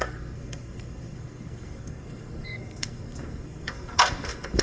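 Scattered knocks and clatter of tools and gear being handled, the loudest a sharp clatter about four seconds in, over a steady low hum.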